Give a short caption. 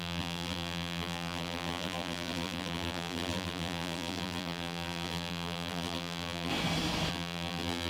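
Freight train of CSX covered hopper cars rolling past, a loud, steady rumble and rattle of steel wheels on the rails.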